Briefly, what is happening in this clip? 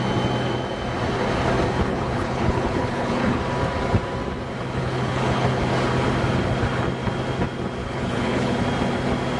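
Honda Goldwing motorcycle engine running at road speed, its low tone shifting pitch a few times, with wind rushing over the microphone.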